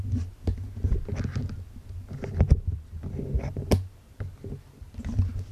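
Handling noise from a handheld camera carried on foot: uneven low rumbles on the microphone, with soft footsteps and small clicks and knocks throughout.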